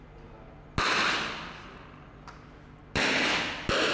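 .22 rimfire target rifle shots on the firing line: three sharp cracks, about 0.8, 2.9 and 3.7 seconds in, with another just at the end. Each echoes on the range and dies away over about a second.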